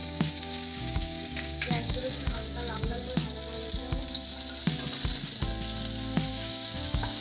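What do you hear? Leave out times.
Chopped onions sizzling as they fry in hot oil in a non-stick kadai, with the spatula clicking and scraping against the pan as they are stirred.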